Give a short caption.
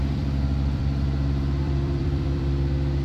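Diesel engine of a mini amphibious excavator on pontoons running steadily while its arm and bucket dig sediment from the canal bed.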